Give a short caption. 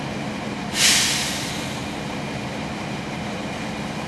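NABI 40-SFW transit bus heard from inside the cabin, its Cummins ISL9 diesel engine running in a steady drone at an unchanging pitch.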